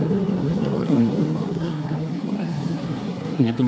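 Diesel engine of a standing passenger train idling steadily, a low hum.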